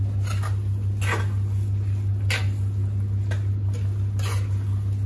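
Metal spoon stirring thick gravy and paneer cubes in a stainless steel kadhai, clinking and scraping against the pan about five times, the loudest about two and a half seconds in. A steady low hum runs underneath.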